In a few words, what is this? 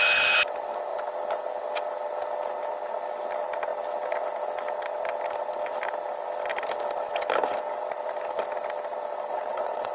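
hot air gun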